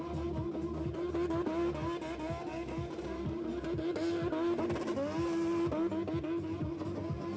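Stunt-show vehicle engine held at high revs, its pitch mostly steady, with a brief dip and rise about four and a half seconds in.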